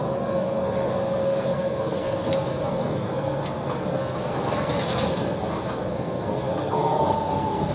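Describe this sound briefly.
Cabin sound of a Mercedes-Benz O 530 Citaro city bus driving.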